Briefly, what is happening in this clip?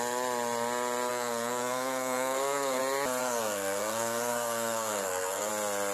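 Stihl two-stroke chainsaw running at high throttle while cutting through a large log. The engine note sags and recovers several times as the chain bites.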